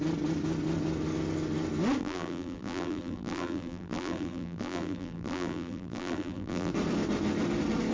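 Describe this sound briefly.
Five-rotor rotary engine of a Mazda 787D being revved.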